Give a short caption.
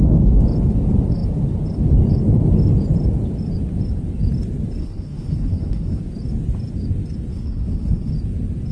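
Rolling thunder.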